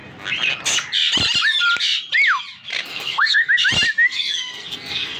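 Monk parakeets squawking in alarm at a hand in their cage: a string of loud, harsh calls mixed with shorter rising chirps, including a quick run of four rising notes about two-thirds of the way through.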